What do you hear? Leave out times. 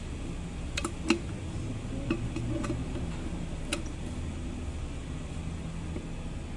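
Scattered sharp metallic clicks and taps of a wrench working the bolts that join the wheel hub to the brake rotor as they are tightened, over a steady low hum.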